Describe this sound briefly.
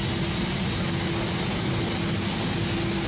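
Tammermatic UltraLux rollover car wash gantry running a pass over a car. A loud, even rushing noise lies under a steady hum, with no break.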